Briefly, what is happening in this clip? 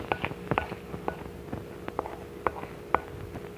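Wooden stick stirring a sticky slime mixture in a glass bowl, giving irregular faint wet clicks and ticks, over a faint steady hum.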